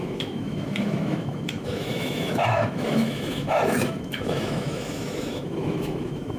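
Close-up eating sounds of a person chewing pork, with small clicks and rubbing textures. Two louder short sounds come about a second apart, just before the middle.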